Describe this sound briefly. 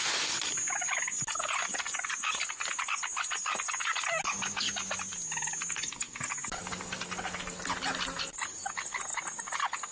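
Freshly caught small fish being handled in a plastic tub and basin, giving faint, irregular clicks, pats and splashes.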